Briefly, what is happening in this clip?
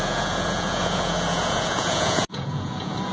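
A truck's engine idling, heard from inside the cab.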